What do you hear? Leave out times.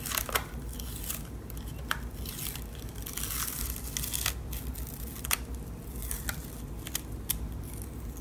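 Dried masking fluid being peeled and rubbed off watercolour paper with the fingertips: faint rubbery tearing and crackling, with many irregular sharp little ticks.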